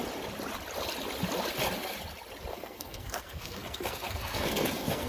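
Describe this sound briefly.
Water flowing steadily.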